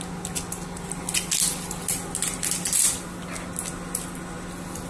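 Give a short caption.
Metal spoon scraping and clinking against a glass jam jar and a metal baking tin as cherry jam is spread, about a dozen short, sharp, irregular scrapes over a steady low hum.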